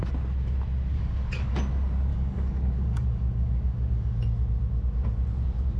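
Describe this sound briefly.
Dump truck's diesel engine idling steadily.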